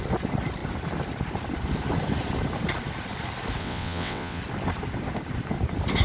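Strong wind buffeting the microphone over the rush of waves and water along a sailboat's hull as it runs downwind in rough open sea. The noise rises and falls with the gusts, with a louder surge about six seconds in.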